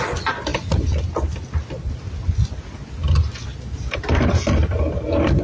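Scattered light knocks, clicks and rustling from people moving about and handling things, busier and louder for a second or so past the middle.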